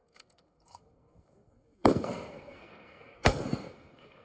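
Two rifle shots about a second and a half apart from a precision rifle fired off a barricade. Each is a sharp crack followed by a decaying echo rolling across the range.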